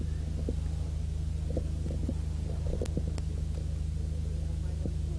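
Steady low electrical hum, with two sharp clicks in quick succession about two and a half seconds in.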